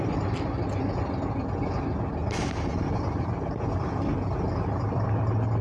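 Bus engine running with a steady low rumble. A short hiss of air comes about two seconds in, and the engine hum grows louder near the end.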